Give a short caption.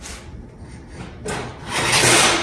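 Seat of a hunting tripod stand being fitted onto its post on the steel platform: a few faint knocks and rubs.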